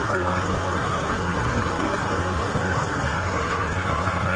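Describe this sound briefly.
A 1990 GMC Topkick pumper fire truck's diesel engine idling steadily.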